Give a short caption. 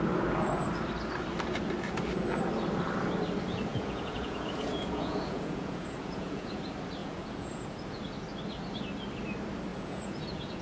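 Small birds chirping and trilling again and again over a steady outdoor background noise.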